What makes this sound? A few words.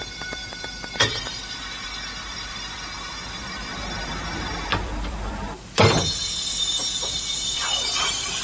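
solenoid valve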